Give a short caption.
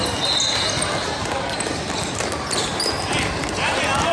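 Indoor basketball game: a basketball bouncing and dribbling on the court, with crowd voices and shouts echoing through the gym hall. A few short high squeaks stand out near the two-thirds mark.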